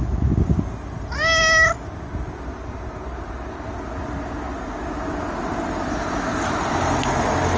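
Domestic cat meowing once, a short call that rises in pitch and then holds, asking to have the door opened. Low rumbling comes before it, and a steady background hum of traffic grows slowly afterwards.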